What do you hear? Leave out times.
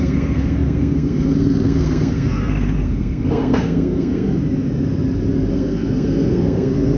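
Several Royal Enfield 650 parallel-twin race motorcycles running at low revs as they ride slowly out one after another.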